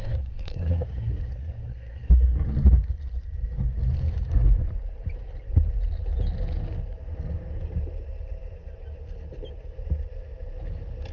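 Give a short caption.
Low underwater rumble of boat engine and propeller noise carried through the canal water, with a steady hum over it and occasional faint clicks.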